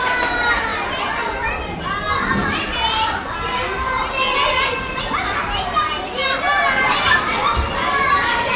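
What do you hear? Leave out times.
Many children playing, their high voices shouting and chattering over one another without a break.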